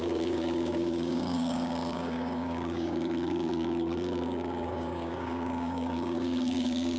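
Handheld thermal fogging machine running, its pulse-jet engine making a loud steady drone while it blows out disinfectant fog.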